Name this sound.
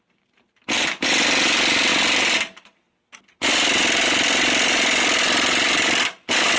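impact wrench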